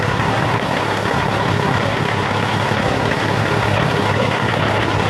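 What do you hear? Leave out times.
Caterpillar C15 inline-six turbo diesel of a 2005 Kenworth W900 semi truck idling steadily, with no change in engine speed.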